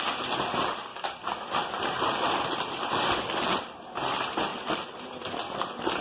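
Plastic packaging crinkling and rustling in irregular bursts of sharp crackles as hands handle the bag and the wrapped handlebar inside it.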